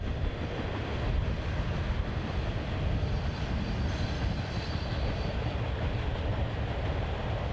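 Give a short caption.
Freight train's mixed cars (tank cars, boxcars and covered hoppers) rolling steadily past on the rails.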